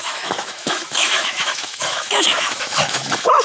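Border collie barking once, short and loud, near the end, with a few brief rustling noises before it.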